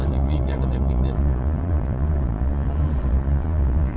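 Steady low rumble of tyre and engine noise inside the cabin of an SUV driving along a wet highway.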